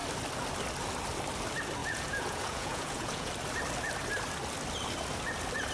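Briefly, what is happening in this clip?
Steady rush of flowing water, with birds calling over it.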